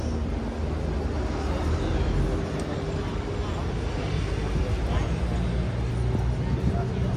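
A steady low engine drone, with people talking in the background.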